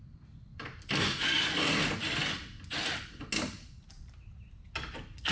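Cordless drill/driver running in several short bursts, backing 10mm bolts and sheet metal screws out of a car's plastic under-engine splash shield. The longest and loudest burst comes near the end.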